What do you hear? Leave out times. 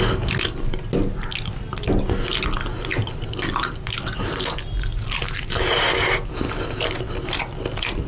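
Close-miked ASMR eating sounds: a man chewing mouthfuls of chicken curry and rice, with a dense run of quick wet smacks and clicks.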